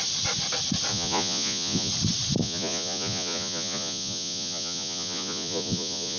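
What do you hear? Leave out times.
A dog panting steadily close by.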